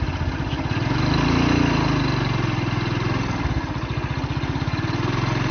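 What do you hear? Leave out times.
Motor vehicle engines running at low speed.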